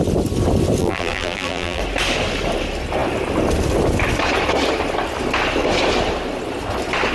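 Scattered gunfire: several sharp cracks a second or so apart, each trailing a short echo, over a steady low rumble.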